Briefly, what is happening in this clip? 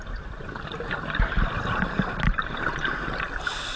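Scuba diver breathing through a regulator underwater.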